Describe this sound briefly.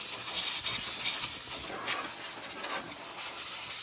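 Can of compressed gas duster spraying in one long, continuous hiss, its strength wavering as the jet is played over a refrigerator's condenser coils to blow the dust off.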